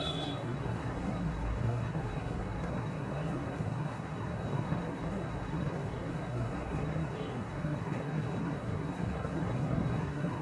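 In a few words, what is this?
background noise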